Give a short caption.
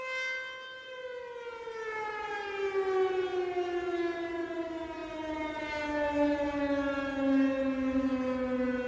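American Signal Tempest T-135 AC/DC rotating outdoor warning siren sounding its steady Alert tone, swelling and fading as the horn sweeps around.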